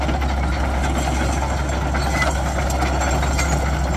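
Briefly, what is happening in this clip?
Komatsu PC138US-10 excavator's four-cylinder diesel engine running steadily, heard up close at the open engine compartment.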